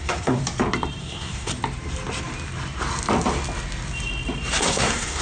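Wooden spatula scraping and knocking against a non-stick frying pan as an omelette is loosened and turned over: scattered light clicks and scrapes, busiest about four and a half seconds in.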